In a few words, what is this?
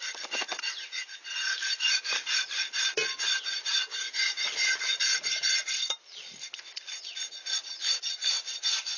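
scraping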